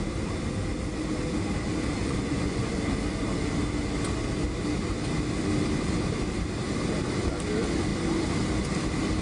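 Steady cabin noise of a Boeing 757-300 rolling slowly on the ground just after landing: an even low rumble with a faint steady whine above it.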